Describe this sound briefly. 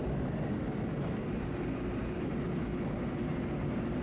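KiHa E130-100 series diesel railcar running at speed, up to about 90 km/h, with its engine output limiter lifted: a steady engine drone over the continuous rumble of wheels on rail, with a few faint high squeaks.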